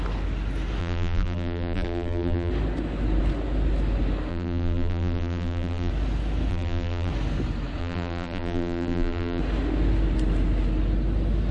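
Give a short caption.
Heavily loaded log truck's diesel engine labouring uphill on a dirt track, a deep steady rumble under load.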